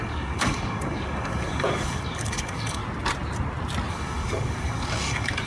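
Plastic control board housing of a wine cooler being unclipped and pulled out of the cabinet: one sharp plastic snap about half a second in, then a few lighter clicks and knocks as the housing comes free.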